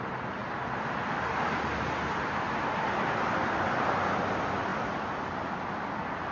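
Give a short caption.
Road traffic: cars passing in slow waves of tyre and engine noise.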